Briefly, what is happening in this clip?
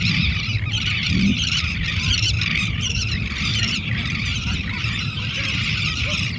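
A large flock of terns calling without pause, a dense chorus of many overlapping high chirps and squawks.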